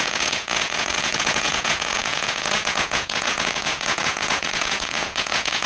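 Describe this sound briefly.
Firecrackers going off in a rapid, continuous crackle of sharp pops, with a few brief lulls.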